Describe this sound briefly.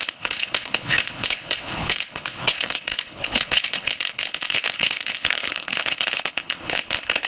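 A crackling ground firework going off: a few single pops.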